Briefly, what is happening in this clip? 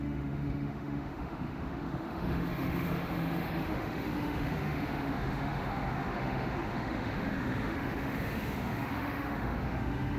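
Motor vehicle engine running steadily as the vehicle drives slowly along a road, with road noise and a low engine note that shifts in pitch a few times.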